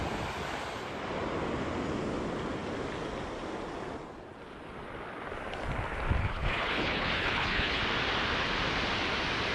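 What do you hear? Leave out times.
Ocean surf breaking and washing up the beach, in swells that rise and fall.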